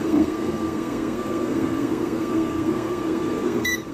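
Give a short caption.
Small electric motor of a BESDAS portable mini washing machine running steadily as it churns clothes in water.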